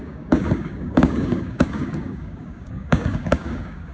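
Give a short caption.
Aerial fireworks bursting in quick, irregular succession: about a dozen sharp bangs, each trailed by a short rumbling echo.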